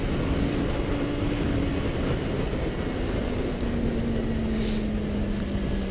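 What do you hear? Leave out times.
Suzuki GSX-R600's inline-four engine running at road speed under a steady rush of wind noise.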